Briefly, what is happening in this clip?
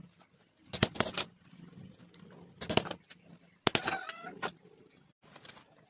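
Metal hammer tapping cowhide leather laid on a wooden block.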